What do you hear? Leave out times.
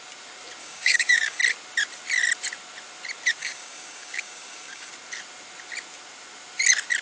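Irregular light metallic clicks and clinks of fuel-line fittings being handled and fitted onto the diesel injectors of a BMW N57D30 engine.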